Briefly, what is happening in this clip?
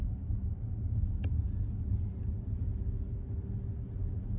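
Car driving through city traffic: steady low engine and road rumble.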